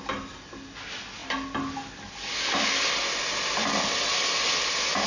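A wooden spoon stirs diced onion, carrot and celery in a stainless steel pot, with a few light scrapes and taps. About two seconds in, a steady gentle sizzle of the vegetables cooking in oil takes over.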